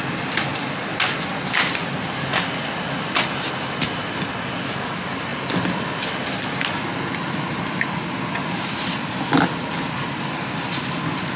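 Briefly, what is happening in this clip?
Kitchen background: a steady low hum with a few sharp clicks and knocks of utensils and squeeze bottles on the counter.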